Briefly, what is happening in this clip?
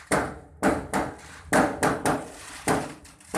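Fireworks exploding.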